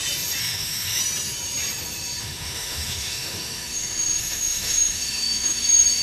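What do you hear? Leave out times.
Steel wheels of a mixed freight train's covered hoppers and tank cars squealing against the rail as the cars roll through a curve.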